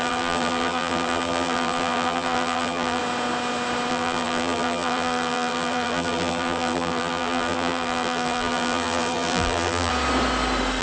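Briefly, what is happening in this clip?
Electric motor and propeller of a Skysurfer RC foam plane running at a steady whine, heard from the camera on board, with wind rushing over the microphone.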